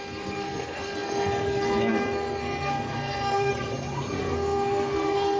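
CNC router spindle running at a steady high whine while it carves a finishing pass with a 2 mm ball-nose bit. Short rising and falling whines from the axis motors cut in about one and a half seconds in and again about three and a half seconds in.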